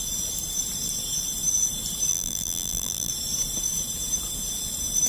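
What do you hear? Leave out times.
Crickets trilling in a steady night chorus, with a few sharp crackles from a small campfire's embers.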